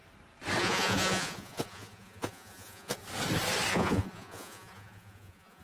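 A sliding door rolling along its track, twice, with a few light clicks in between; the second slide ends in a sharp knock, the loudest moment, as the door hits its frame.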